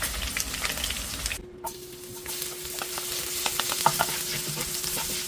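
Pork belly pieces sizzling in hot oil in a nonstick pan, with many small pops. After a sudden cut about one and a half seconds in, minced garlic sizzles in the oil as a wooden spatula stirs it, over a faint steady hum.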